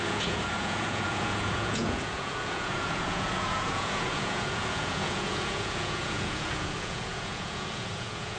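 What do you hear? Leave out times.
John Deere tractor and its PTO-driven feed mixer wagon running as they pass close by, discharging feed. The engine sound swells as it passes, with a faint whine that rises and falls.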